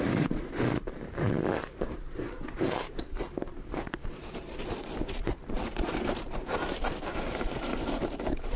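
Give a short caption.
Crunching and chewing of frozen soft ice dusted with matcha powder, a dense run of crackles with a few fuller crunches early on, while a metal spoon scrapes and scoops through the ice in a plastic bowl.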